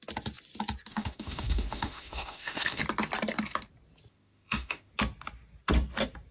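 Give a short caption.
Sheets of paper rustling, crinkling and tearing as handmade paper blind-bag envelopes are opened and unfolded by hand, in irregular bursts with a few short pauses.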